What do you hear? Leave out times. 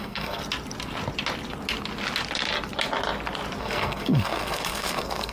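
Rustling and crinkling of fishing gear and a backpack being handled and emptied, with a run of small irregular clicks and knocks from tackle and plastic items.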